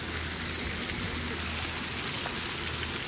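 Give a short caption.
Fountain water jets splashing steadily into their pool.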